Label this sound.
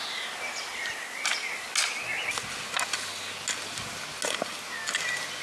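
garden hoe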